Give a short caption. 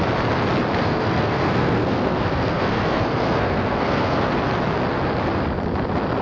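Steady rush of wind on the microphone of a vehicle moving at road speed, a dense, even roar with no distinct engine note standing out.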